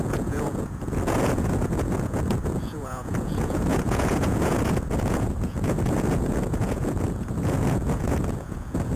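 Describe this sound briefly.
Strong wind buffeting the microphone in a loud rumble that swells and dips with the gusts, with road traffic mixed in underneath.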